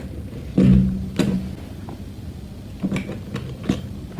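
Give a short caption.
Plastic Lego Technic beams and pins clicking and knocking as they are handled and fitted together by hand. Irregular faint clicks.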